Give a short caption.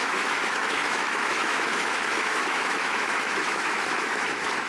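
Large audience applauding.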